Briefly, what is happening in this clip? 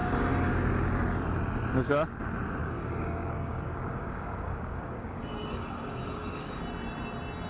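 Compact street sweeper running as it passes close, its rotating front brushes sweeping the paving, with a steady whine over the engine.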